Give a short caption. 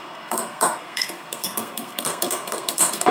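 A metal fork clinking and scraping against a glass bowl as it mixes shredded imitation crab sticks: a long, uneven run of light clinks.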